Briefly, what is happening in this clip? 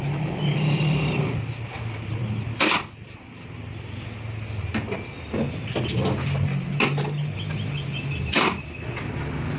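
Workshop knocking on a subwoofer cabinet's wooden panels: sharp knocks and clicks in irregular runs.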